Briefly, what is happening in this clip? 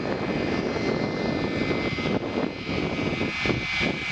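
Twin rear-mounted turbofan engines of a Swiss air-ambulance Bombardier jet at takeoff power during its takeoff roll. The engine noise is steady, with a high whine held on top.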